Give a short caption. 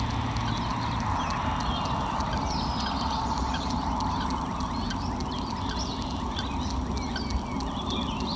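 Wood duck ducklings peeping: many short, high peeps scattered all through, over a steady low background rumble.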